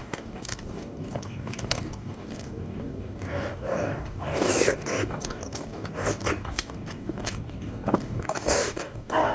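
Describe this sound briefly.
Close-miked eating sounds.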